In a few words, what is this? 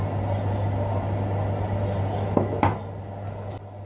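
glass bowl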